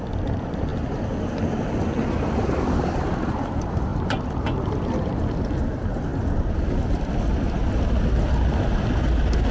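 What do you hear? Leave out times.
Riding noise from a bicycle-mounted camera.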